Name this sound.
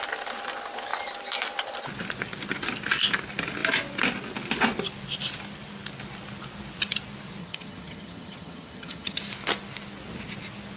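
plastic parts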